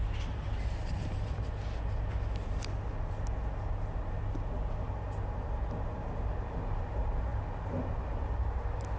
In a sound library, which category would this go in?
Soundscapes > Indoors